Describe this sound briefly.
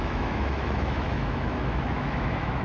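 Road traffic noise.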